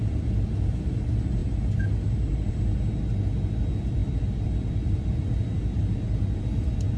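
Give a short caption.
Cabin noise inside a Boeing 737-900ER in flight: a steady, loud, low rumble of the engines and airflow that does not change, with a faint steady high whine above it.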